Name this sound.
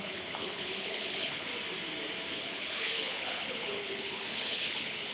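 hiss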